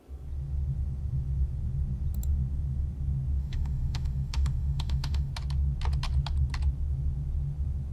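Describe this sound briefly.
Computer keyboard typing: a single keystroke.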